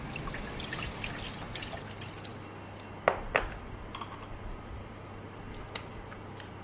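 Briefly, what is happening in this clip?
Tap water running into a sink and splashing over raw chicken feet in a bowl and pork ribs on a metal tray as they are rinsed, with occasional sharp clinks and knocks from the spoon, bowl and tray being handled.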